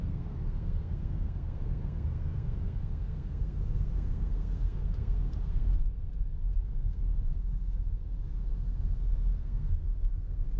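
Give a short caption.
Steady low rumble of a car's engine and tyres heard from inside the cabin while driving on a snowy road.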